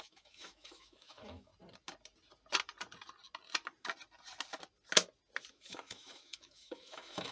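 Stylophone's plastic case being handled and turned over: irregular clicks, taps and rustles, with sharper knocks about two and a half and four and a half seconds in.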